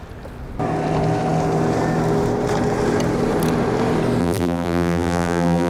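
Motorboat engine running steadily as the boat passes, starting abruptly about half a second in. A few light clicks sound over it.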